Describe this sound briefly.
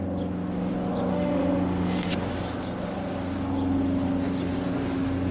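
Steady low machine hum with a clear pitch, like a motor running nearby.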